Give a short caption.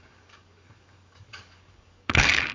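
German Shepherd eating from a bowl with a GoPro lying in it: close, loud bursts of knocking and scraping as the dog's muzzle pushes the food and the camera around.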